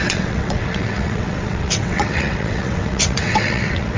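Hand-held vacuum pump being squeezed, giving a few faint clicks spaced a second or more apart as it pulls vacuum on a distributor vacuum advance diaphragm. A steady low hum lies underneath.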